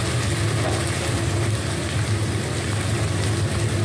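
Goat meat frying in oil in an iron karahi: a steady sizzle with fine crackling throughout.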